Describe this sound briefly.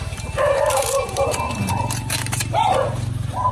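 Scissors cutting through stiff pandan leaves, a few short snips with leaf rustle. A dog barks several times in the background over a steady low hum.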